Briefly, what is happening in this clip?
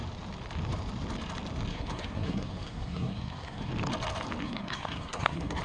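Riding noise from a bicycle: wind rumbling on the microphone.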